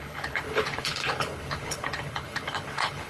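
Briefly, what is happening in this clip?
Light, irregular clicks and taps of a hard plastic toy truck body and its wheels being handled and turned over.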